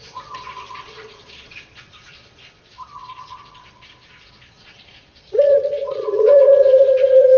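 Puter pelung, a Barbary dove kept for its long coo, giving a loud, long drawn-out coo that starts suddenly about two-thirds of the way in and is still going at the end. Fainter cooing comes before it.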